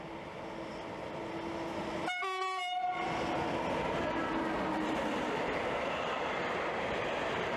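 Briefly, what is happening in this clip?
A passenger train of Corail coaches rushing past.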